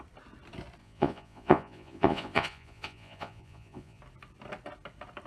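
Cables and a plug being handled and pushed into a socket: a run of light clicks and knocks, the loudest few coming in quick succession about one to two and a half seconds in.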